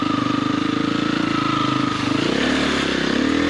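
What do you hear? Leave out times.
Motocross dirt bike engine running under way, mostly held at steady revs.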